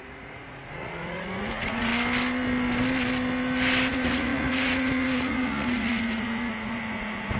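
Motorcycle engine accelerating, its pitch rising over about a second, then holding a steady speed, with gusts of wind noise on the microphone. The sound cuts off suddenly near the end.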